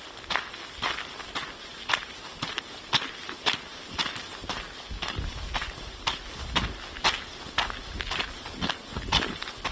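A hiker's footsteps crunching along a forest trail at a steady walking pace, about two steps a second.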